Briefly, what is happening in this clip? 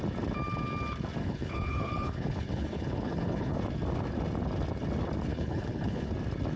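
JCB 1550B backhoe loader's diesel engine running while the machine manoeuvres.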